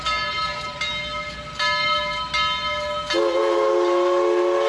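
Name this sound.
steam whistle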